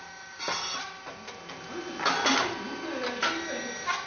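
SYP9002 rice cake puffing machine working its twin molds: mechanical noise with short noisy bursts, the loudest about two and a half seconds in, with voices in the background.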